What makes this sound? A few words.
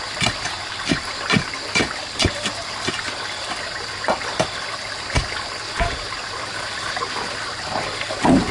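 digging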